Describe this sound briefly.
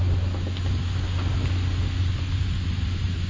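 Fishing boat's engine running with a steady low hum, under an even hiss of spraying water and sea.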